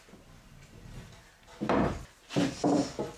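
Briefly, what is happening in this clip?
Wooden wall studs being set down on a plywood floor, knocking and clattering on the wood.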